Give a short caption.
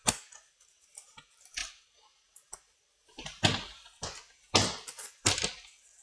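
Irregular small clicks and scrapes of a laptop RAM module being handled: unclipped from its slot and its contacts cleaned.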